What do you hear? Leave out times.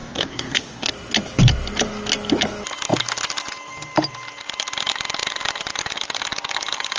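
Hand ratchet wrench clicking in quick runs as it turns out the bolts that hold the garden tractor's engine to the frame.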